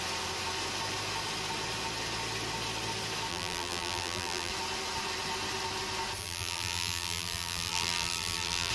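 Band sawmill running without cutting, a steady low machine hum with a rushing haze over it; about seven and a half seconds in, a higher hiss joins.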